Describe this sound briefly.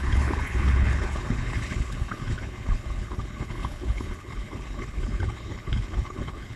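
Hotpoint front-loading washing machine with its pressure switch removed, its drum turning in a tub overfilled with foamy water, which sloshes and churns over a low rumble.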